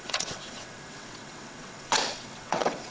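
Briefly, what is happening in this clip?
A handful of short, sharp clicks and taps from fingers working the Baader Click Lock eyepiece clamp on a 2-inch star diagonal.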